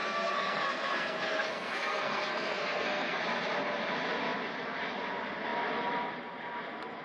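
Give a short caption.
Large jet airliner taking off, its engines running at takeoff thrust. The engine whine falls in pitch as the aircraft passes.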